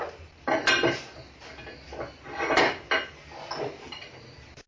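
Metal parts of a homemade manual pipe bender, the steel bending lever among them, being handled and set down on a workbench: a run of clinks and knocks, the two loudest about a second and about three seconds in.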